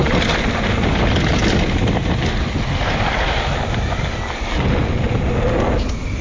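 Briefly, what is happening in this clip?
Wind rushing over the camera microphone as a mountain bike descends a trail, over a steady low rumble.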